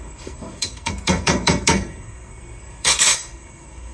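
Metal ladles clinking and knocking against each other and the rim of a white soup pot while soup is ladled out. There is a quick run of about six sharp clinks about a second in, then a louder clatter about three seconds in, and another knock near the end.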